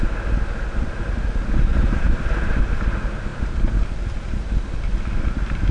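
Wind buffeting the camera microphone over the rumble and rattle of a Jamis Dakar XCT Pro full-suspension mountain bike rolling fast over dirt singletrack, with many small knocks from the bumps.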